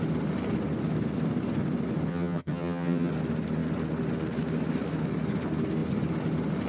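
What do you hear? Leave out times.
Sikorsky HH-60W Jolly Green II helicopter running on the ground: the steady beat of its main and tail rotors over the whine of its twin turboshaft engines.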